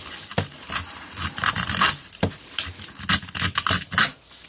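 Hook-and-loop (Velcro) battery strap being peeled apart and pulled around a quadcopter frame: a run of short rasping rips and handling clicks, the loudest about four seconds in.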